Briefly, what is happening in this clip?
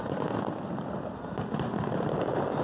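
Fireworks display: a dense barrage of sharp bangs and crackles over a continuous rumble.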